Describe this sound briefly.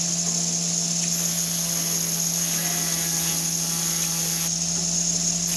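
Angle grinder running steadily with a high whine, its abrasive disc sharpening a twist drill bit held in a jig.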